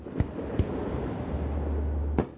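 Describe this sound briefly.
Fireworks display: a rapid, irregular series of loud shell bursts and launch bangs over continuous crackling, echoing off the surrounding mountains.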